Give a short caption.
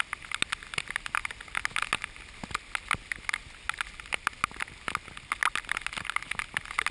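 Heavy rain, with drops striking the camera's housing close up as a dense, irregular patter of sharp ticks over a faint hiss of rainfall.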